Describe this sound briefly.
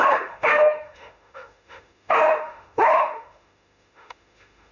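Siberian Husky barking again and again, short sharp barks often in quick runs of two or three with brief pauses between: alarm barking from a frightened dog.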